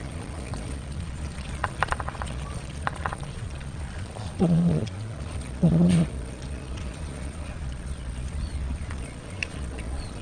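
Cats eating together from a shared tray of rice and fish. There are two short runs of faint quick clicks, then two short low-pitched animal calls, each about half a second long, around four and a half and five and a half seconds in.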